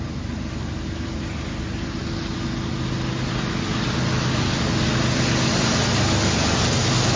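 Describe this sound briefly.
Diesel freight locomotive approaching: a steady low engine drone growing louder, with a rising rush of train noise.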